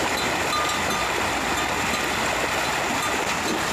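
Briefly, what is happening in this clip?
Water sloshing and splashing as a herd of water buffalo wades through shallow floodwater, a steady busy wash of sound.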